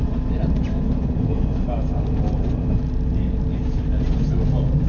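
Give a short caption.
Interior running noise of a JR 183 series electric train under way.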